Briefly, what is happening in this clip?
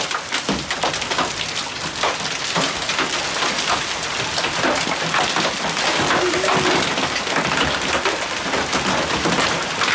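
Hail and heavy rain pelting down in a supercell thunderstorm: a dense clatter of countless small impacts over a steady hiss.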